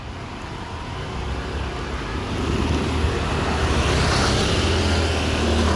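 A motorbike approaching along the road and passing close by, its engine and tyre noise growing louder from about two seconds in and loudest in the second half.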